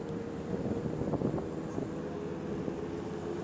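Boat engine running steadily, with wind noise buffeting the microphone.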